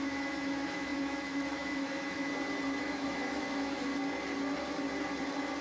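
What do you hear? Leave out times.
Electric stand mixer running with a steady motor hum and whine.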